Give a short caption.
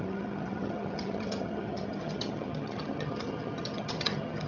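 Scattered clicks and knocks as film is loaded on a Prevost 35mm cinema projector and threaded through its mechanism by hand.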